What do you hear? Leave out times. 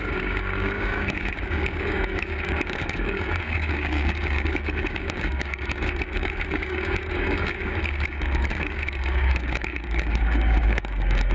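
Honda 50cc single-cylinder four-stroke dirt bike engines (an XR50R and a CRF50) being ridden, the engine pitch rising and falling with the throttle.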